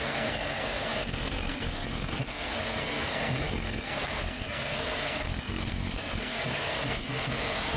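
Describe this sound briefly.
Handheld electric chipping hammer (a small jackhammer) with a pointed chisel bit, hammering continuously as it chips the surface off a concrete wall.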